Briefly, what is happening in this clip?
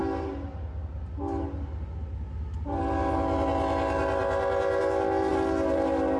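Diesel freight locomotive's multi-tone air horn blowing a series of blasts as it approaches, mostly long with two short ones between, each louder than the last.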